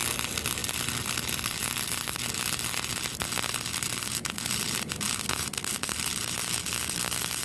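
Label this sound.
welder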